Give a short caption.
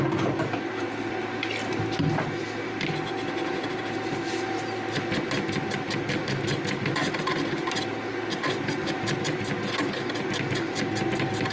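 Small irregular clicks and taps from hands and a tool working on a circuit board, over a steady low hum.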